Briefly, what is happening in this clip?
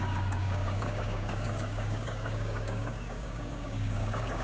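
Diesel engine of a small crawler bulldozer running steadily.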